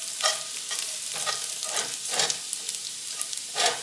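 Slotted metal spatula scraping and stirring minced garlic around a cast-iron skillet, about two strokes a second, over a light sizzle of the garlic sautéing in the pan juices.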